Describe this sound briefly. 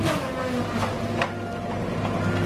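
Tigercat LX830D tracked feller buncher running hard as its disc-saw felling head cuts through trees and brush. The engine and saw drone steadily, with several sharp cracks of wood and debris.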